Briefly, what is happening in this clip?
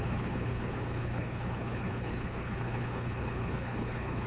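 Tadano 80-4 crane's diesel engine running steadily at idle, with the air conditioning working on max AC.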